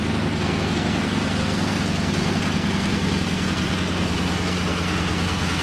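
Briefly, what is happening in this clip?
Aircraft engine noise.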